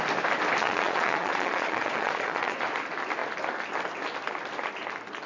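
A roomful of people applauding, many claps running together, dying away near the end.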